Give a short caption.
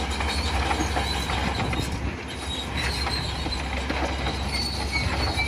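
Heavy earthmoving machinery at work: a diesel engine runs and surges under load, with metallic squealing and clanking throughout.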